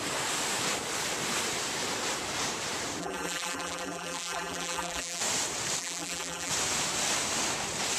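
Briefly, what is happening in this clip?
Steady rush of wind buffeting the microphone and water hissing along the hull of a motorboat under way at speed.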